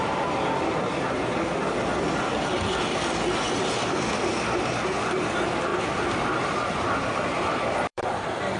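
Standard-gauge toy electric train running past on three-rail metal track: a steady rattle of wheels on the rails with motor hum. The sound cuts out for a split second near the end.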